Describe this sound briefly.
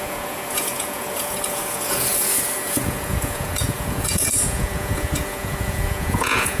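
A 20 cm JML Stone-Ware frying pan being handled and turned over on bubble wrap.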